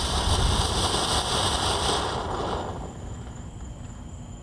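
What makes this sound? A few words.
fountain firework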